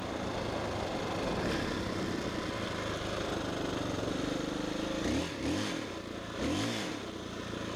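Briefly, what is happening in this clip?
KTM 640 LC4 single-cylinder four-stroke dirt bike engine running steadily under way.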